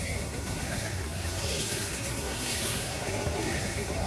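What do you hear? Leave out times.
Diesel locomotives of a fast double-stack intermodal freight train rumble as they approach.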